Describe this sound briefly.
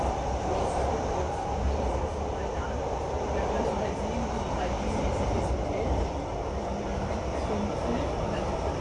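Hamburg S-Bahn class 472 electric train heard from inside the carriage while running: a steady low rumble of the wheels on the track, with a faint whine that drifts slightly in pitch.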